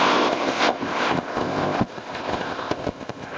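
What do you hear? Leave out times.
Mountain bike riding noise: tyres rolling on the road with wind rushing over the microphone, plus a few light rattles.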